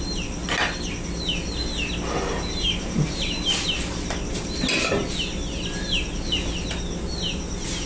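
Birds chirping rapidly, short high chirps that each fall in pitch, about three or four a second, with a couple of sharp clinks, the loudest about five seconds in.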